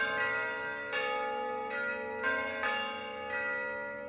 Via porta vecchia 1 - Le campane della chiesa Orasso
Edirol R-09HR